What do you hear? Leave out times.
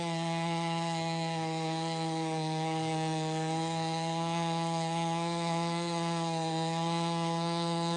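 Two-stroke chainsaw idling.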